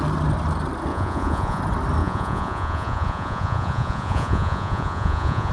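An engine running steadily at a low pitch, with a steady rushing noise over it.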